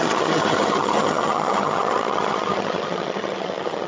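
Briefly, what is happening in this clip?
A train passing on the track.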